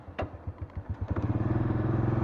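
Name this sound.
motorcycle engine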